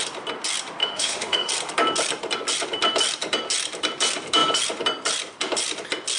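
Ratchet wrench with a 17 mm socket clicking in quick repeated back-and-forth strokes with a metallic ring, as it runs a brake caliper bracket bolt in.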